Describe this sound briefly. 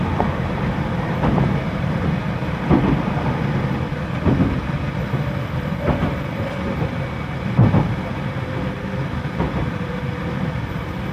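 Running sound inside a JR Central 313 series electric train car: the wheels knock over track joints at irregular intervals above a steady running noise, with the air conditioning loud.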